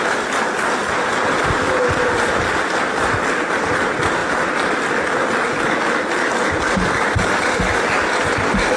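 Audience applauding steadily, many hands clapping at once, with a sharp knock about seven seconds in.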